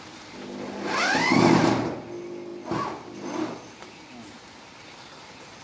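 Electric drill driving a screw through a corrugated roofing sheet into a metal frame: the motor spins up with a rising whine about half a second in and runs for about two and a half seconds, with a click partway, before stopping.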